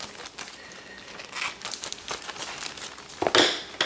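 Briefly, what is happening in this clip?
Plastic parts bag crinkling as it is handled and cut open with scissors.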